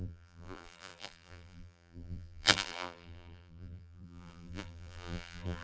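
A single shotgun shot about two and a half seconds in, loud and sharp, with a short ringing tail after it.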